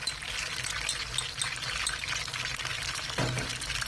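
Hot oil sizzling and crackling in a wok with curry leaves and spices, as tomato purée is spooned in and stirred with a wooden spatula.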